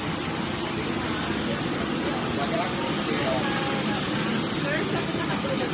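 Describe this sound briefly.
Steady rushing noise inside an airliner cabin, with indistinct voices of people nearby.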